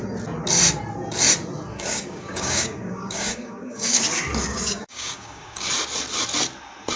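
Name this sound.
scraping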